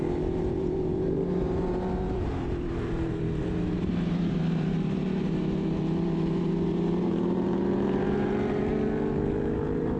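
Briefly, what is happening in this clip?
Motorcycle engine heard from on board while riding, its pitch rising and falling again and again as the rider accelerates and eases off through a run of bends, over steady wind rumble.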